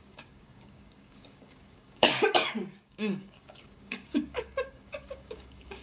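A woman coughing: a sharp cluster of coughs about one and a half seconds in and one more just after, from the pepper in a spicy seafood-boil sauce she is eating, which she puts down to black pepper, cayenne or crushed red pepper.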